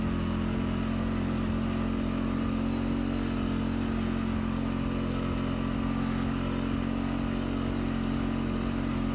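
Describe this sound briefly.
CF Moto 520L ATV's single-cylinder four-stroke engine running steadily under load up a forest dirt track.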